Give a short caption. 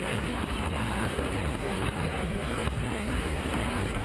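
Offshore performance powerboat running at speed: a loud, steady rush of wind across the deck-mounted microphone, water against the hull and engine noise, with no change in pace.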